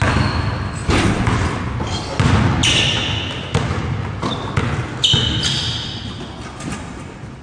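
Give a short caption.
Basketballs bouncing on a gym floor: repeated sharp thuds at an irregular pace, with short high squeaks in between.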